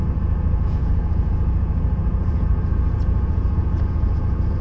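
Fishing boat's engine running steadily, a continuous low drone with even engine tones and no change in pitch.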